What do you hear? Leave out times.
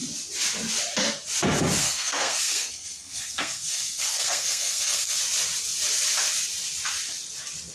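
Handling sounds of wiping a cake stand's base with a paper towel: scattered rustles and light knocks.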